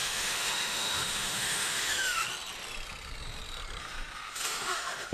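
Corded circular saw cutting through a sheet of plywood, its pitch falling as the blade winds down about two and a half seconds in. Then knocks and scraping of the plywood strips being handled.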